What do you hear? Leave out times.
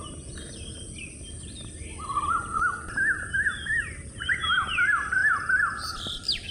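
Birds chirping and calling over one another in a continuous, busy chorus of short, quick notes, with a steady high hiss underneath.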